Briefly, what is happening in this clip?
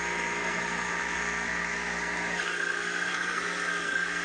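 Genco diesel fuel injection pump test bench running, its drive turning an injection pump under test with a steady mechanical whine and a high squealing tone. The note shifts a few times.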